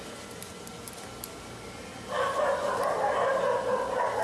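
A dog barking repeatedly, starting about halfway in, after a faint steady hum.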